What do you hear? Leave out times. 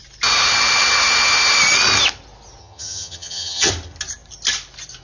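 AEG cordless drill running in two short bursts, driving screws to fasten a thin bracket onto a plastic pipe.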